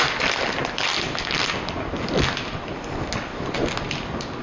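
A thin disposable plastic pastry bag crinkling and rustling in the hands as it is filled with ganache and its top twisted. The crinkles are irregular, thickest in the first two seconds, then fewer and fainter.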